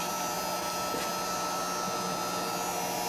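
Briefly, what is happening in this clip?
Mains transformer humming steadily while powered from a variac at a low voltage of about 190 volts, a little noisy.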